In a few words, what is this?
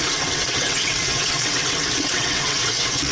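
faucet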